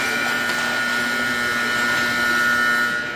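Ice arena's horn sounding one long, buzzy blast of about four seconds that cuts off near the end.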